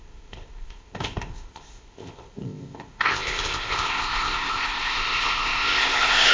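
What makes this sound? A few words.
power tool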